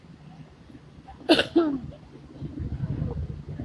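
A person's sudden, loud vocal burst in two quick parts about one and a half seconds in, falling in pitch, followed by a low rumble.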